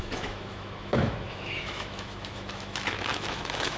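A single sharp knock about half a second in, then plastic bag crinkling and rustling as a lathe chuck is worked out of its bag, over the steady hum of a shop fan.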